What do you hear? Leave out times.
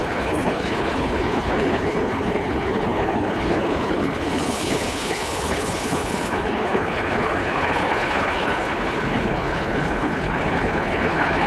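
Great Western Railway Hitachi Intercity Express Train running past along the platform: a steady rumble of wheels on rail with clickety-clack over the joints. Faint high tones come and go.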